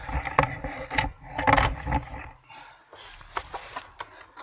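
Light clicks and scraping from hands fitting a brake line into a master cylinder. A rumbling handling noise fills the first half, then the clicks are sparser.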